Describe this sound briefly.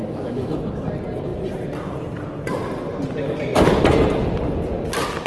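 Badminton doubles rally: sharp racket strikes on the shuttlecock and thuds of players' shoes on the court floor.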